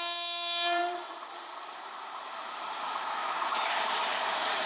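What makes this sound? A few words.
train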